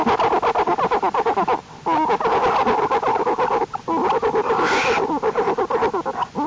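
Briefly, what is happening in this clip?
Newborn black bear cubs humming while they nurse: a rapid, continuous pulsing buzz broken by short pauses.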